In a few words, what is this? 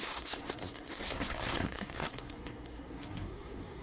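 foil wrapper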